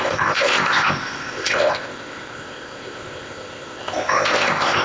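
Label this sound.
gyoza machine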